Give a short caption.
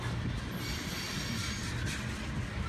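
Loaded railroad tank cars of a freight train rolling past close by, their steel wheels rumbling steadily on the rails.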